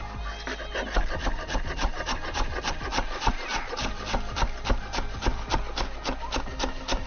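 Kitchen knife chopping fresh coriander on a chopping board: quick, even strokes, about four a second.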